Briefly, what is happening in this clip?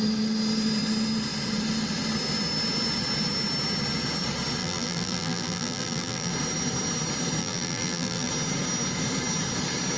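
Sud Aviation Gazelle helicopter's Turbomeca Astazou turboshaft running up during start-up: a high turbine whine slowly rising in pitch over the rush of the engine and the spinning rotor as it gathers speed.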